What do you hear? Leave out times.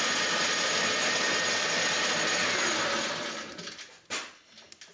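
Metal lathe running at high spindle speed while turning a small workpiece.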